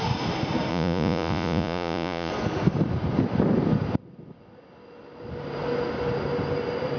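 Class 390 Pendolino electric train pulling away from the platform, with a steady mid-pitched whine from the train that starts to rise near the end. A rough low rumbling under it stops abruptly about four seconds in.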